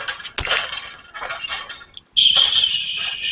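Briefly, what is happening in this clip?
Wire pet cage rattling and clinking as the cat shifts inside it.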